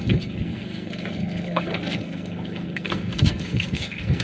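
A boat engine running with a steady low hum, with a sharp knock about three and a half seconds in and a softer one near the start.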